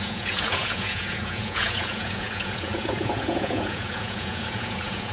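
Kitchen tap running into a plastic container of freshly boiled broccoli, the water splashing steadily as the broccoli is rinsed in cold water to stop it cooking, with a few light plastic clicks from the container and drainer lid.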